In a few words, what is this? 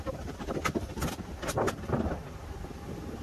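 carpentry work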